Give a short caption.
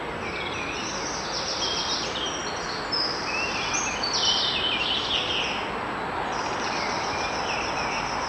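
Dawn chorus of several woodland songbirds singing over a steady rushing noise.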